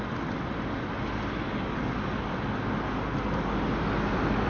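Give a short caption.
Several AT-3 jet trainers taxiing, their twin turbofan engines running steadily at low power.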